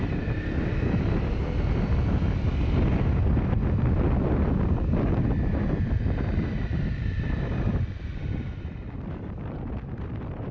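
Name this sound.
motorcycle engine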